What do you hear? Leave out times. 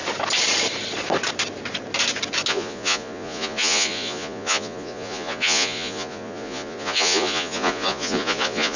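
Clinks and knocks of metal parts being handled and set up on a steel welding table.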